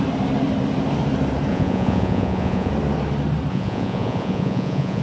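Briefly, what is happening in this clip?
A motor vehicle engine running steadily with a low hum.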